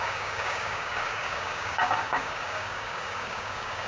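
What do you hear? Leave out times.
Chopped meat sizzling as it is stir-fried dry in a wok, a steady hiss.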